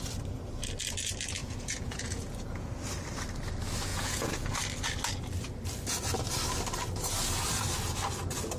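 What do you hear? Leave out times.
Handling noise from an ABS-plastic airsoft pistol and its accessories being lifted out of styrofoam packaging: scattered sharp plastic clicks and knocks, with stretches of rustling and scraping against the foam.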